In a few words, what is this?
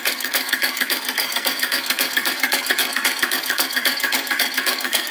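vacuum engine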